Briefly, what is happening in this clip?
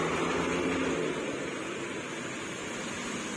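Intercity coach bus passing close on a wet road.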